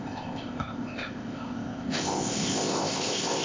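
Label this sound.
aerosol spray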